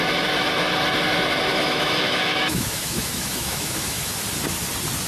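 KAMAZ military truck's diesel engine running close by, a steady hum with a whine over it. About two and a half seconds in it cuts abruptly to a quieter, even hiss, with the vehicle far off.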